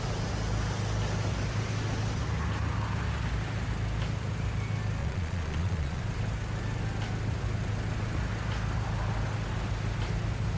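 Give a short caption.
Steady rushing noise of a river in flood, with a deep, constant rumble of wind on the microphone.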